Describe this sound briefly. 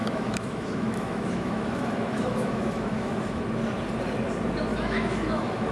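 Spectators chattering in a large sports hall, a steady mix of many voices with no one voice standing out.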